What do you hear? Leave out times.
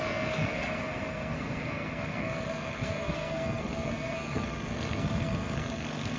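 A Renfe Cercanías electric commuter train rolls slowly past over pointwork, wheels clicking over the rail joints.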